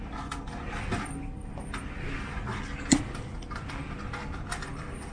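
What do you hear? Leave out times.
A cat licking its lips close to the microphone: faint, scattered wet mouth clicks.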